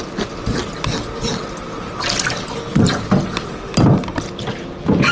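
Tap water running into a stainless-steel sink, with a knife scraping the scales off a scorpionfish in quick rasps and two sharp knocks about three and four seconds in.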